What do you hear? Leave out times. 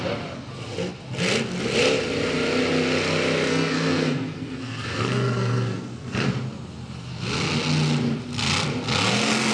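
Monster truck engine revving hard and dropping back again and again as the truck drives and manoeuvres on a dirt track, broken by many sudden knocks and bangs.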